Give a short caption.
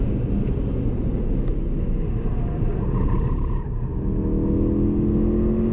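Ford Focus RS engine under hard acceleration, heard from inside the cabin, its pitch climbing again and again as it pulls through the gears, over constant road and wind noise.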